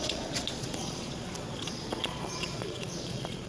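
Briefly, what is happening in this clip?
A kitten chewing fish bones.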